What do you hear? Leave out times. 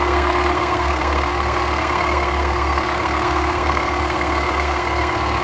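Crane's diesel engine running steadily close by.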